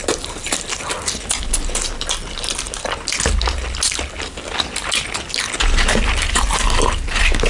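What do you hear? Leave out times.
Close-up eating sounds: people chewing and biting mouthfuls of mooli paratha, with fingers tearing the flatbread and scraping on wooden plates.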